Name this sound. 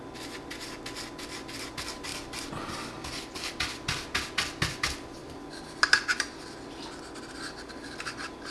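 paintbrush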